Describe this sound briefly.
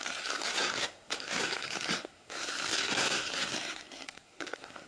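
Clear plastic garment bags crinkling and rustling as packets of children's clothes are handled and shifted, in irregular spells with a few short pauses.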